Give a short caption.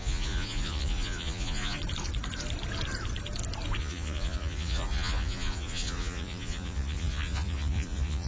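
Hands splashing and sloshing through shallow, muddy river water while groping for fish, with birds chirping in the background.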